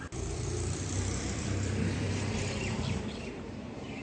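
A motor vehicle passing by: a low, steady engine drone that swells through the middle and then fades.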